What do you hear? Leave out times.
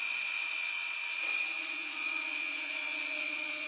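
A rotary tool spinning a cutting bit on a mostly printed CNC router, giving a steady high whine as it mills foam board. Under it, the machine's stepper motors hum at lower pitches that shift and stop and start as the axes move.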